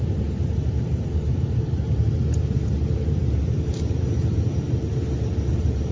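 Steady low rumble of a moving road vehicle, running evenly with no change in speed.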